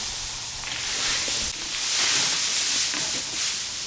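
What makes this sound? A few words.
hay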